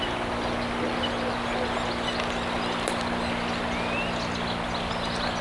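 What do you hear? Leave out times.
River water flowing with a steady rushing hiss, and scattered birdsong.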